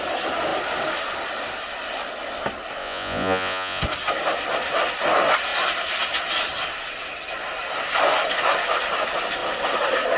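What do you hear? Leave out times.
Pressure-washer jet hissing as it sprays water onto a car's bodywork, swelling and fading again and again as the spray sweeps across the panels.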